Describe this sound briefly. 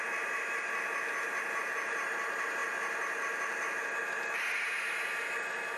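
Model railroad freight train running past behind two SD40 model diesel locomotives.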